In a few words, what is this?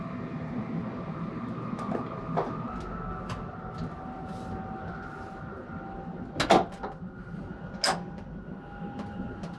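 train interior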